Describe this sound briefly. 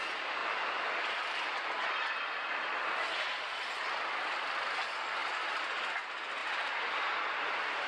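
Steady din of an engine assembly line: continuous machinery and air noise.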